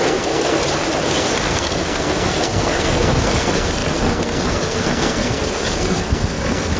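Wind-driven hail and rain pelting the vehicle in a dense, steady clatter as a derecho squall line arrives, with gusty high wind rumbling underneath.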